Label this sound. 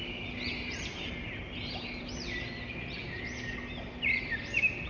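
bird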